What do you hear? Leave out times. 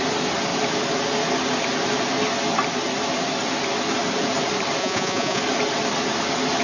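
Pot of parrotfish broth simmering on a gas stove: a steady rushing hiss with a few faint ticks.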